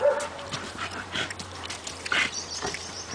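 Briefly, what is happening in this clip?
A German Shepherd and a Staffordshire Bull Terrier play-wrestling in a sand pit: irregular scuffling, thumps and scrapes in the sand, with a few short dog sounds.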